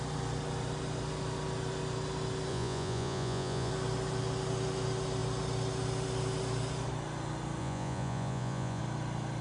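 Forklift running steadily while it carries a vacuum lifter holding a sheet, with a steady higher whine and hiss over the engine that cut off about six and a half seconds in.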